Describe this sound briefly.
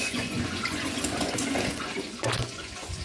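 Kitchen faucet running into a stainless steel sink as raw pork chops are rinsed under it, a steady splashing with a thin whistle-like tone.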